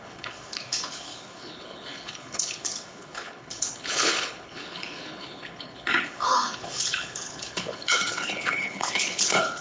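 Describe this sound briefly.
Chopsticks and a fork tapping and clinking against a ceramic bowl and plate while eating, in short scattered clicks and knocks.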